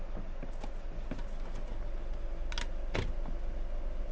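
Minibus engine running with a steady low rumble, with a couple of sharp clicks or knocks about two and a half and three seconds in.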